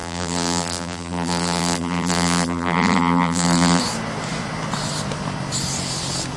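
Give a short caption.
Aerosol spray paint can hissing in many short bursts as a graffiti piece is painted onto a freight car. In between come a few low pitched sounds that slide up and down, like a vehicle passing.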